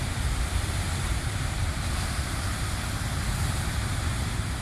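Wind buffeting the microphone over the steady wash of heavy surf breaking on a rocky shore. It cuts in suddenly just after the start.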